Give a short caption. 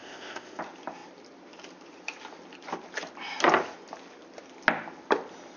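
Knife and hands deboning a raw turkey on a wooden board: scattered, irregular clicks and knocks of the blade against board and bone, with softer sounds of skin and meat being worked off the carcass. A few knocks stand out louder than the rest.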